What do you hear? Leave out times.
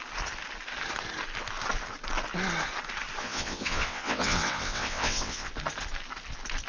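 Mountain bike rolling down a rocky dirt trail, with tyres crunching over gravel and rock and the bike rattling, amid noise on the microphone. The rider gives several short, voiced sighing breaths.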